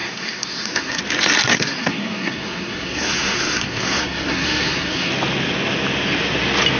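A few sharp crackles and a short scrape close to the microphone about one and a half seconds in, then a steady low mechanical hum, like a vehicle engine running nearby, that continues.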